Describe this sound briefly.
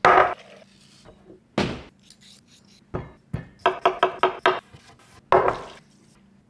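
Kitchen prep sounds: a chef's knife cutting and chopping on a wooden board.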